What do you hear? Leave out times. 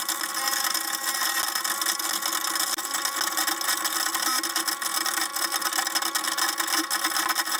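Mountain Plumbing Perfect Grind garbage disposal running, a steady motor hum with a few faint clicks.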